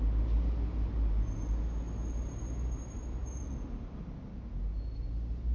berlin wall of sound-bouche-harzerstr. ex-deathstrip. j.dickens 020909
Berlin, Germany